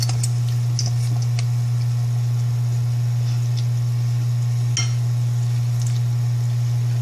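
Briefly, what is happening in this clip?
Crockery clinking a few times as food is eaten by hand from a small bowl.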